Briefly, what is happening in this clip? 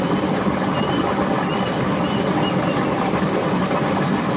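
A motor running steadily at one even speed, a constant hum with no change in pitch or level.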